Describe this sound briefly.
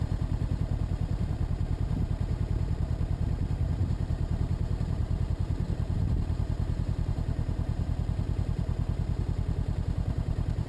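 Motorcycle engine running at steady cruising revs, with the rush of wind and road noise from riding at speed.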